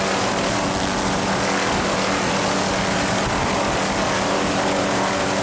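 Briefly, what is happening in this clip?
Small police helicopter's turbine engine and rotor running on the ground after landing: a steady hum over a continuous high hiss.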